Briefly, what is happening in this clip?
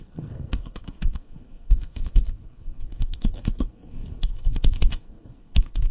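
Fast, irregular tapping and clicking on the keys of a low-profile HP keyboard, mostly the spacebar, in quick runs of key presses.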